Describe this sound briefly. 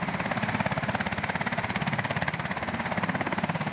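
Helicopter rotor and turbine noise: a CH-47 Chinook tandem-rotor helicopter flying away with a sling load.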